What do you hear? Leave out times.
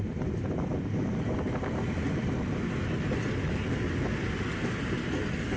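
EP07 electric locomotive and its passenger coaches rolling past on the track as a steady rumble, which grows fuller as the train draws alongside. Wind buffets the microphone.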